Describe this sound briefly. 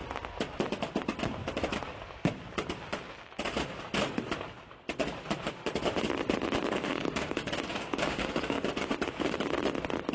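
Aerial fireworks display in full barrage: many shells bursting in quick succession, the bangs overlapping almost without a break.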